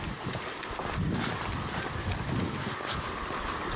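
Footsteps of a walker and a husky on a concrete footpath: a patter of small, irregular clicks.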